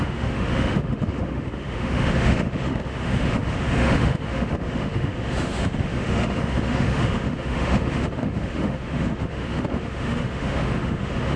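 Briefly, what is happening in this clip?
Steady, loud rumble and rush aboard a moving ship: engine noise and the churning wake, with wind gusting irregularly on the microphone.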